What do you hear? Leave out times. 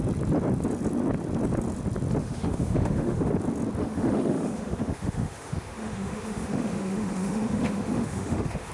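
Wind buffeting the microphone while riding a bicycle, with tyre and road rumble underneath. A faint low hum comes and goes.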